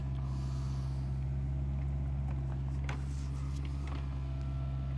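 Mini excavator's diesel engine running with a steady low drone, with a short knock about three seconds in as the machine works.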